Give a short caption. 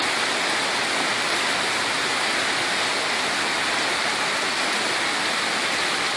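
Heavy rain pouring down in a steady, even hiss: a flash-flood downpour heavy enough to turn the street into a river.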